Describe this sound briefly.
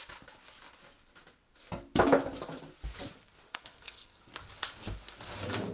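Styrofoam packing pieces being pulled out of a cardboard box and handled.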